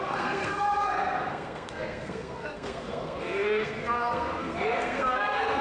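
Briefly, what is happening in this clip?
Several voices calling out and talking over one another in a large, echoing sports hall, with a few dull thumps among them.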